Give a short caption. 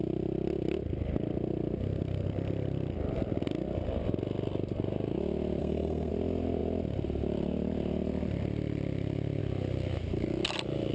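Dirt bike engine running under way, its pitch rising and falling with the throttle, heard from a helmet-mounted camera.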